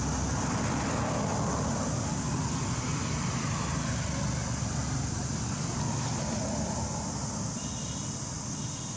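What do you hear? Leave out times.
A road vehicle passing close by.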